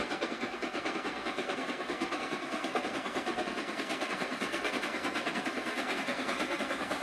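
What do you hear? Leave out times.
Train hauled by the steam locomotive Flying Scotsman running along the line.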